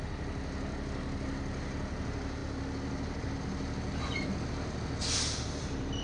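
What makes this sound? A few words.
truck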